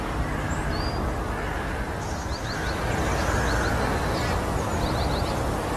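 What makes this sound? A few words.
bird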